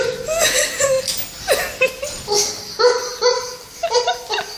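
A woman laughing in repeated short bursts.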